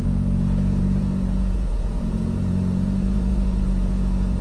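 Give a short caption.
Jeep Wrangler engine running at low speed on an off-road trail, with a steady low rumble and a pitch that rises and falls gently with the throttle.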